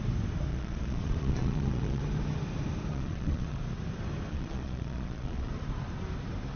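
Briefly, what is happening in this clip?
Street traffic: motor vehicle engines running close by, a steady low rumble over general road noise.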